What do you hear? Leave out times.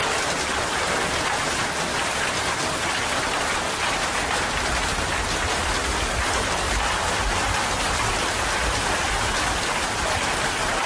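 Steady rain falling, an even hiss with scattered close drop hits.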